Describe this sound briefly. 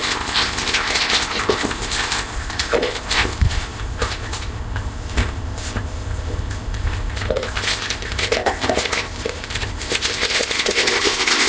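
Plastic piping bag crinkling and rustling as it is pushed down into a tall cup and folded open over the rim.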